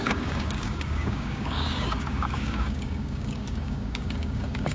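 Car running, heard from inside the cabin as a steady low hum, with scattered clicks and rustles from handling close to the phone.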